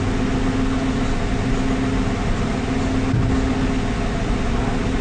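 Steady low hum with background hiss; a single soft knock about three seconds in.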